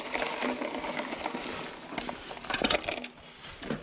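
Trek Fuel EX 5 mountain bike riding over concrete and gravel: tyre rolling noise with a run of rattles and knocks from the bike, busiest about three seconds in.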